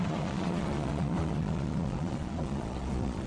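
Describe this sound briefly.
Thunder rumbling and slowly dying away over steady heavy rain.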